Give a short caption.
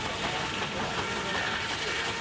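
Sawmill saw driven by a portable steam engine, cutting through a log with a steady whine whose pitch creeps up slightly.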